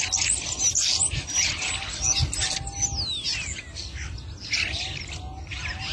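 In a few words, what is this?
birds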